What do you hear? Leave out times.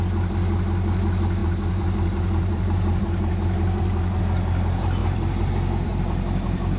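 A 1959 Edsel Ranger's 292 V8 idling steadily as it warms up, an engine with a known exhaust leak.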